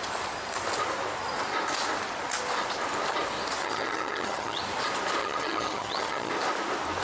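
Footsteps of someone walking over grass and a leaf-strewn earth path, each step a soft irregular knock, with a few short rising bird chirps.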